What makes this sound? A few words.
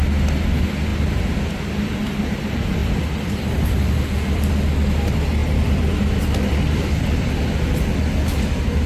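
street traffic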